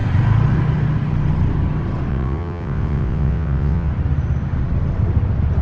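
Steady low hum under an even background noise, with no distinct events.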